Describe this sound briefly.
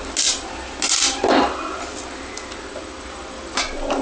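A handful of short, sharp rustling and clattering handling noises as small craft pieces are picked up and moved about on a tabletop.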